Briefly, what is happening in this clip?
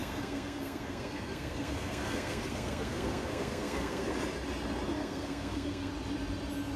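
Freight train of tank cars and covered hoppers rolling past: steady rumble and rattle of wheels on rail.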